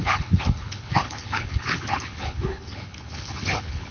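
Two dogs play-fighting: a quick, irregular string of short yips and whimpers mixed with scuffling.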